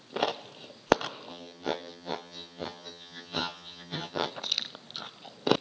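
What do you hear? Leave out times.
Raw carrot crunched and chewed close to the microphone.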